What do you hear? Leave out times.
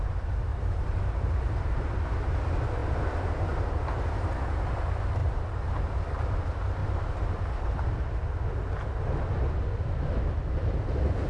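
Car driving along a road.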